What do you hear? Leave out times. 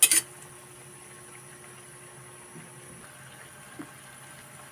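Leafy vegetables simmering in broth in a metal wok, over a steady low hum.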